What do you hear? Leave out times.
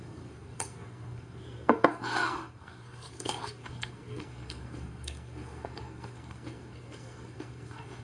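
Metal fork clinking and scraping on a glass plate a few times during eating, over a steady low hum.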